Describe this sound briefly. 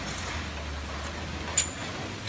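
Diesel engine of a Volvo wheel loader fitted with a log grapple, running with a steady low drone that rises and falls with the throttle. Scattered sharp knocks and clatter from the grapple and logs, and a faint rising whine a couple of times.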